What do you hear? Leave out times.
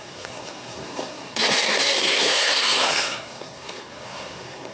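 Saker 20-volt cordless mini electric chainsaw running in three bursts while cutting through the stems of a small tree at its base.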